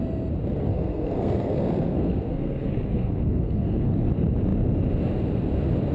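Wind noise from the airflow of paragliding flight buffeting the microphone: a loud, steady low rumble. For the first moment a variometer gives faint short beeps, a few a second, then falls silent.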